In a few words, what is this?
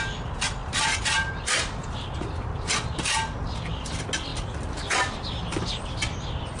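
tapping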